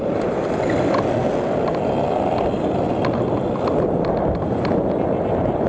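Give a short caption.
Steady rush of wind and road noise while riding a Teverun Blade GT electric scooter, with a few faint ticks and clicks here and there.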